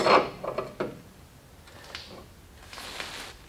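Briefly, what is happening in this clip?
Handling noise as a piece is held and shifted against the car's front subframe.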